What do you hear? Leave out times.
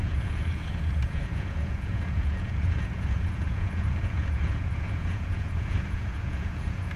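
Wind rushing over the microphone of a helmet-mounted camera on a moving road bike: a steady low rumble with a fainter hiss over it.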